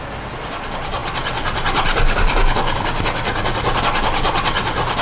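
Pencil shading on paper: a fast, even back-and-forth scratching that builds up, is loudest about one and a half to two and a half seconds in, then fades away.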